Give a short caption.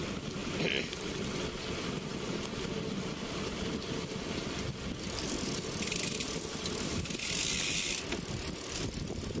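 Motorcycle engine running steadily under a ride, with wind buffeting the microphone.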